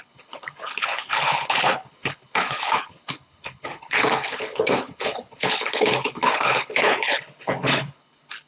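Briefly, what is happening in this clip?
Hockey card boxes and card-pack wrappers being torn open by hand, with irregular bursts of ripping and crinkling and short gaps between them.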